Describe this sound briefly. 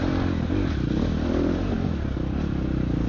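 Husqvarna FX 350 single-cylinder four-stroke dirt bike engine running hard, revs rising and falling. Frequent knocks and clatter run through it.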